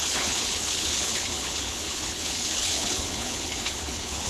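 Food sizzling on a barbecue over a fire: a steady hiss with a few faint crackles.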